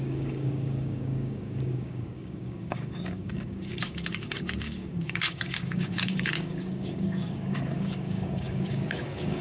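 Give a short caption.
A motor engine idling steadily in the background, a low even hum.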